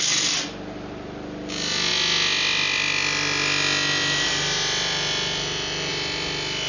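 Bench buffer motor running while a bar of buffing compound is pressed against its spinning sewn buffing wheel, loading the wheel with compound: a hissing scrape over the steady motor hum, briefly at first and then again, longer, from about one and a half seconds in.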